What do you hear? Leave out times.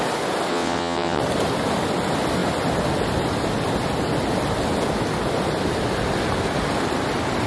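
Shallow, rocky river rushing and splashing steadily.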